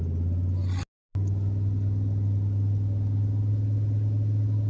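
Steady drone of a vehicle's engine and road noise heard from inside the cab while driving. The sound drops out for a moment about a second in, at an edit.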